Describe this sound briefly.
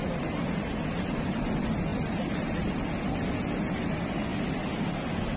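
Muddy floodwater rushing over the spillway weir of an overflowing irrigation tank, a steady, unbroken rush of turbulent water.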